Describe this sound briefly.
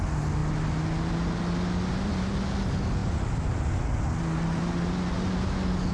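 A 6.7 Cummins inline-six diesel race engine with compound turbochargers, heard onboard while the truck is driven hard up a winding mountain road. Its note rises and falls repeatedly as the driver gets on and off the throttle through the bends, over a steady rush of air and road noise.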